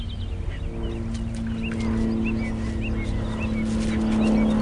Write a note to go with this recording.
Phonography composition which describes Polish (Mazovia Province) rural soundscape.